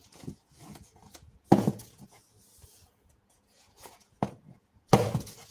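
Cat-ear self-defense keychain stabbed into a cardboard box, punching holes: a string of sharp stabs and thuds on cardboard, the two loudest about one and a half seconds in and about four and a half seconds in.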